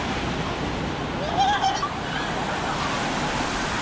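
Surf breaking and washing up the sand in a steady rush. A short wavering call, a voice or a bird, rises over it about one and a half seconds in.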